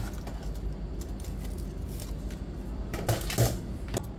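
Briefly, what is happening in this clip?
Scattered plastic clicks, taps and knocks of an HP 250 G3 laptop being pried open, its clips released with a plastic prying tool and its keyboard lifted off, with a few louder knocks along the way.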